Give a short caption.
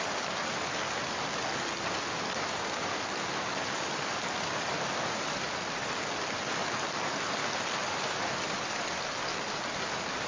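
Steady rain falling, an even wash of many drops with no sudden sounds.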